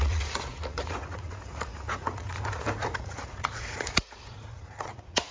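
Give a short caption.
Stiff clear plastic blister pack of Shimano disc brake pads being pried and bent open by hand: a string of irregular plastic crackles, creaks and sharp clicks.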